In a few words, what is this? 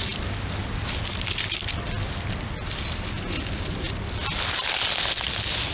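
dry grass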